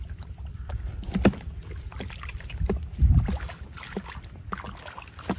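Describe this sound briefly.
Hands squelching and sloshing through wet mud and muddy water while grabbing catfish, with scattered small splats and a few sharper slaps. A steady low rumble runs underneath.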